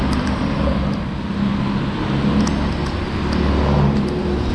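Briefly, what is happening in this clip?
Road traffic with wind noise on the microphone while riding along a road: a continuous rumble of passing engines and tyres.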